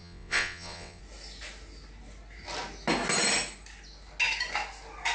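Metal kitchen utensils clinking and knocking against dishes in a few separate strikes, the loudest a ringing clatter about two and a half seconds in.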